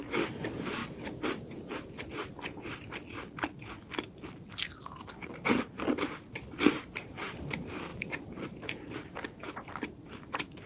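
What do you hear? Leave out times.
Close-miked crunching of crisp Loacker cream-filled wafers.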